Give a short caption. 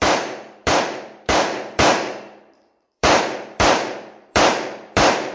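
Strings of rapid pistol shots from a ported CZ Shadow 2, each run of several shots fired in quick succession with short pauses between strings.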